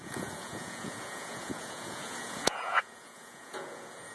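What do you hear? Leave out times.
Emergency-services radio scanner.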